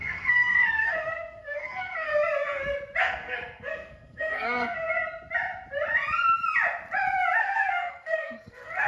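Baby macaque crying: a continuous run of high, wavering whimpering calls, one after another. Near the end a plastic bag crinkles under the calls.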